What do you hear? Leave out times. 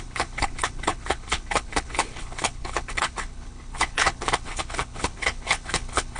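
A deck of tarot cards being shuffled by hand.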